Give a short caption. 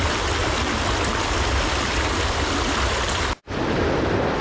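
Steady rush of flowing river water.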